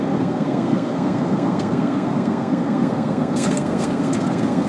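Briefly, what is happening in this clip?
Steady road and engine noise inside a moving car's cabin.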